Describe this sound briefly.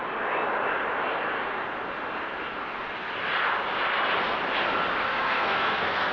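Boeing 787-9 airliner on final approach with its gear down, jet engines passing close.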